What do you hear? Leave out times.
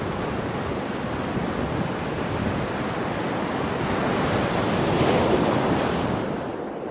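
Ocean surf breaking and washing through the shallows, with wind on the microphone.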